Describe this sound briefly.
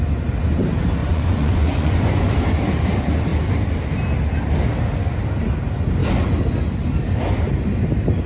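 Freight train of double-stack container well cars and autorack cars rolling past close by.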